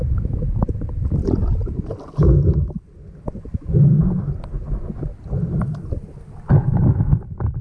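Water sloshing and splashing around a camera going from underwater to the surface, with muffled underwater rumbling and several loud surges, as a speared fish is lifted out and splashes at the surface.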